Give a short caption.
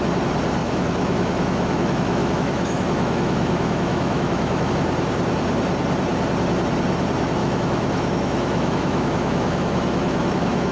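Steady drone of a ship's engine-room machinery running, an even mechanical noise with a low hum that never changes.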